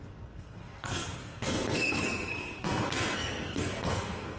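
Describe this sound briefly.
Boxing gloves landing punches during sparring: about seven sharp smacks in two clusters, each echoing briefly off the walls of a squash court. There are a couple of short high squeaks of sneakers on the hardwood floor.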